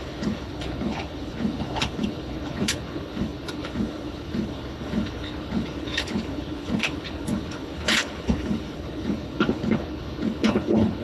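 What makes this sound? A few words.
handling noise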